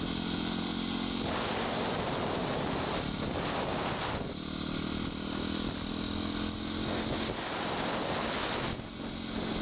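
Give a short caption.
Honda CRF250X enduro motorcycle's single-cylinder four-stroke engine running at a steady cruising speed, heard from the rider's own helmet camera with wind hiss over the microphone.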